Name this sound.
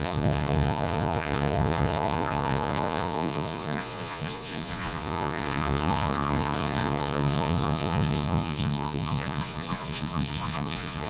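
scuba bubbles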